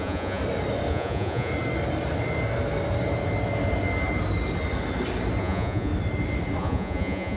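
Electric motor whine from a Traxxas TRX-4 RC crawler, its pitch shifting up and down with the throttle and rising near the end, over steady background noise.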